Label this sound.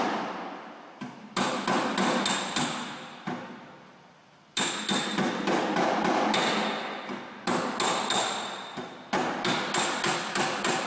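hammer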